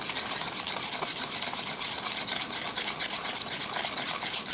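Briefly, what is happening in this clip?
Small plastic spoon stirring and scraping quickly around a plastic tray well, mixing candy-kit powder and water into a smooth gel: a steady run of fast, scratchy strokes with a couple of brief pauses.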